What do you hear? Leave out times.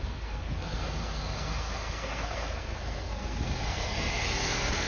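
A car driving past.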